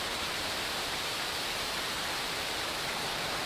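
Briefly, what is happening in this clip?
Falcon 9 first stage's nine Merlin 1D rocket engines running just after liftoff.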